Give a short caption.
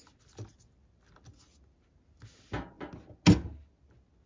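Consew 7360R industrial direct-drive sewing machine stitching a seam through vinyl mesh pouch material.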